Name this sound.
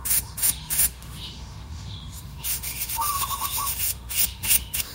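bird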